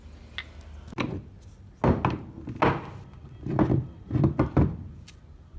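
Cast aluminium ingots knocking against each other and a tabletop as they are handled and set down: a series of dull clacks, a few faint taps first and the loudest knocks through the middle.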